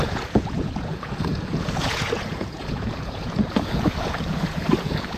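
Kayak paddle strokes splashing and dripping in the water, with small irregular knocks, over a low wind rumble on the camera microphone.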